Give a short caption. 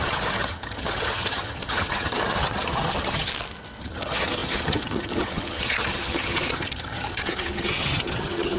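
Tissue paper crinkling and rustling in irregular bursts as it is unfolded inside a gift box.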